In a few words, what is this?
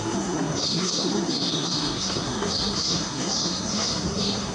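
silverbill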